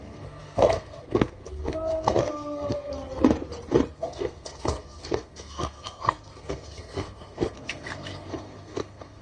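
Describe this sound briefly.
Hard frozen ice bars, frosted blue ice, being bitten and chewed close to the microphone: a continuous run of sharp, crisp crunches, some much louder than the rest.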